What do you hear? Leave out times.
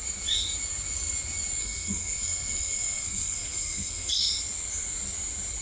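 Steady, high-pitched chorus of insects such as crickets.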